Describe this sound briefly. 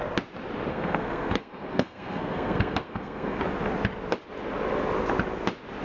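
Fireworks display.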